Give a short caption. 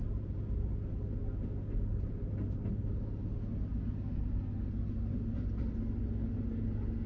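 Cabin sound of a JR Hokkaido H100-series diesel-electric railcar under way: a steady low engine drone over the rumble of the wheels on the rails.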